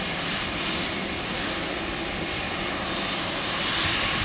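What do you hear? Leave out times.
Twin jet engines of an Airbus A319 running at taxi power: a steady jet rumble and hiss with a faint whine.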